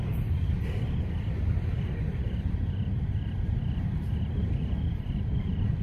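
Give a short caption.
Freight train's hopper cars rolling past, a steady low rumble of steel wheels on the rails.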